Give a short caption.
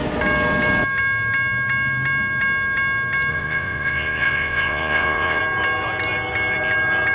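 Freight train rolling past close by: a steady rumble and clatter of wheels on rail.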